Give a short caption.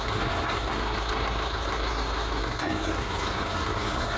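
Backhoe loader's diesel engine running steadily while the front loader arm works, with four sharp knocks at irregular intervals.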